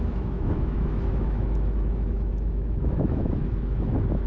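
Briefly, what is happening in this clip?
A vessel's engine droning steadily across the harbour: a constant low rumble with an unchanging hum.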